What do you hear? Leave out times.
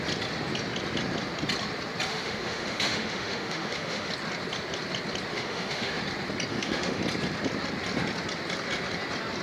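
Vintage stationary engine running, heard as a steady mechanical clicking clatter over a low hum.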